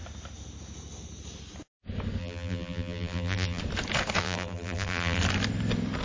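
Liquid-fuel camp stove burning with a steady low rumble under a steel bowl. The sound cuts out for a moment about one and a half seconds in. From about three seconds in, a plastic snack bag crinkles as it is opened and handled.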